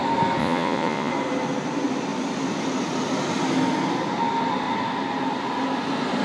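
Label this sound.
train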